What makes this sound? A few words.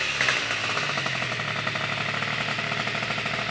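scooter engine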